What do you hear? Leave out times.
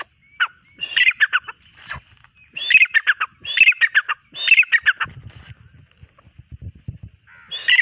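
Grey francolin calling.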